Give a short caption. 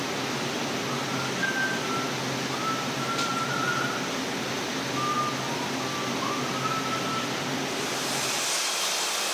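Steady location hum with a few short high chirps.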